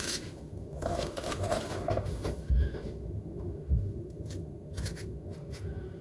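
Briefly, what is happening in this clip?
Kitchen handling noises as a muffin tin is filled with batter: paper cupcake liners crinkling and rustling, and a few dull knocks as the metal muffin tin is shifted on the countertop.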